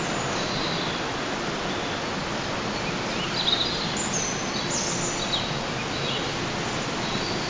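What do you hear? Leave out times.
Steady rush of water from a mountain stream or waterfall.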